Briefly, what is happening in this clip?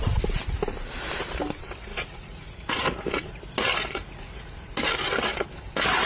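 A perforated steel ladle scraping and clinking against a steel plate and the rim of an aluminium pot as fried chicken pieces are pushed into the sauce, in many sharp knocks.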